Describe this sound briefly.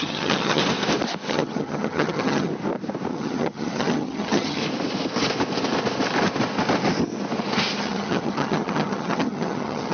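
Wind and road noise from an Audi 80 Avant Quattro driving slowly on a packed-snow road, heard from beside the car, with a steady engine hum underneath.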